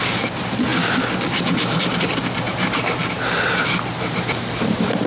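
Pencil rubbing over blue painter's tape laid across a gap in old wood veneer, tracing the edge of the gap to make a template: faint, light scratching strokes.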